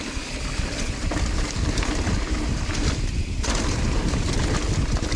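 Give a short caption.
Mountain bike descending dirt singletrack: wind buffeting the camera microphone and tyres rumbling over dirt and leaves, with frequent clicks and rattles from the bike over roots and rocks.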